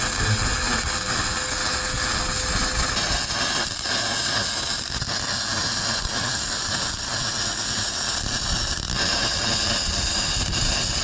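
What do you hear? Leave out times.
MIG welder's arc crackling steadily, without a break, as a bead is run along the seam of a 6 mm steel hull plate.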